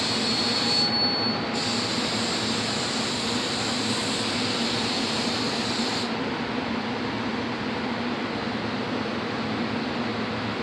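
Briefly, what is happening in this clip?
SEPTA electric multiple-unit commuter train braking to a stop.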